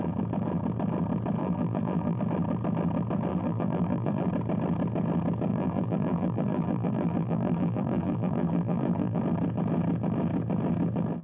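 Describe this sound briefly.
Mr. Chord Time Machine delay pedal feeding back on itself through a Vox AC15 amp.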